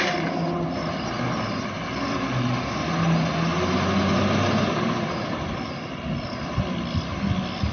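Tanker truck passing close by, its engine running and growing louder in the middle over road traffic noise. A single sharp clack just after the start as a bicycle drops onto the asphalt.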